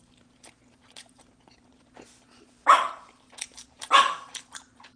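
A small dog barking three times in the second half, short sharp barks about a second apart, over faint chewing clicks.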